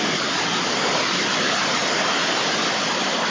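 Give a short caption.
North Sea surf washing onto the beach: a steady, even hiss with no breaks.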